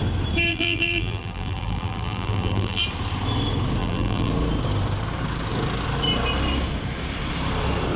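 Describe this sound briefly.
Yezdi Scrambler's 334cc single-cylinder engine running on the move.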